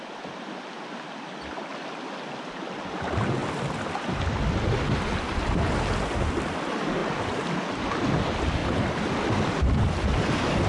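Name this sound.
river rapids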